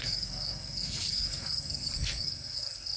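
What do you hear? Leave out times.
Crickets chirping in a faint, steady, pulsing high trill.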